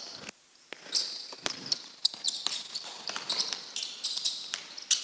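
Basketball being dribbled on a hardwood court, a string of irregular bounces, with short high squeaks of sneakers on the floor as the defender presses the ball handler.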